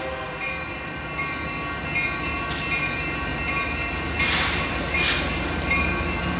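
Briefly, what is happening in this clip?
Union Pacific EMD SD70M diesel locomotive sounding its horn in a series of long and short blasts as it approaches and passes, over the rising rumble of its diesel engine. An evenly repeating strike runs underneath, the locomotive bell ringing for street running.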